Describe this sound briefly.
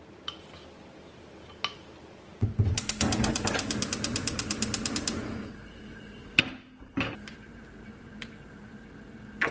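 A few light taps of a wooden spoon against a glass bowl.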